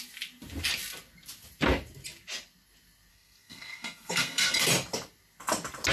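Kitchen cupboard door knocking open and shut and a plate clattering as it is taken out and set down: a string of sharp knocks and rattles, the loudest about one and a half seconds in, more around four to five seconds in and one more near the end.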